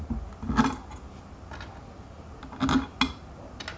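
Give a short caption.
Small screws clicking and clinking against a hoverboard's metal frame as they are handled and set in to fasten a sensor pad. A few scattered sharp clicks.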